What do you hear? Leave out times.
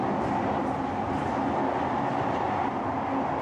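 Interior of an SMRT C151 metro train running steadily between stations: continuous rumble and hiss of wheels on rail.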